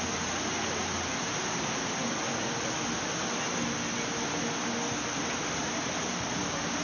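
Steady rush of water from a broad artificial waterfall pouring over a wall into a pond.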